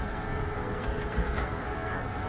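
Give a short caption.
Someone typing on a computer keyboard: scattered key clicks, a few at a time, over a low steady hum.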